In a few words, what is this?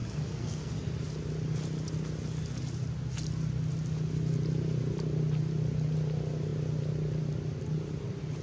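engine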